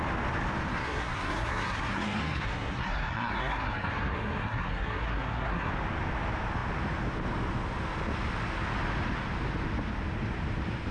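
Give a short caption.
Car driving in city traffic.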